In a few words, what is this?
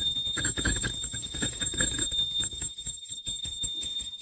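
hand bell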